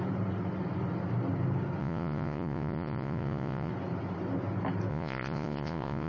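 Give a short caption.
Soft modelling clay squished and kneaded by hand: scattered small clicks and crackles as it is pressed and folded, over a steady low hum.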